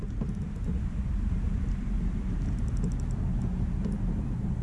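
Steady low rumble of wind and water on an action camera's microphone while a fish is played on a spinning rod from a kayak, with a short run of rapid reel clicks about three seconds in.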